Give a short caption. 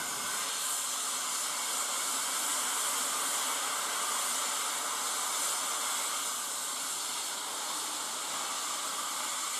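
Steam hissing loudly and steadily from the open cylinder drain cocks of LNER A1 Peppercorn Pacific 60163 'Tornado', a three-cylinder 4-6-2, as it starts its train.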